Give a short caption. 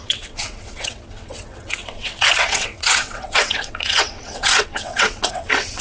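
A man biting and chewing fried chicken sandwiches and biscuits, with frequent crunching and irregular crackly mouth noises.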